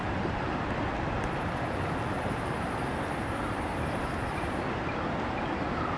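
Steady rush of river water flowing over rocks. A high-pitched, rapidly pulsing trill joins in about a second in and stops about four and a half seconds in.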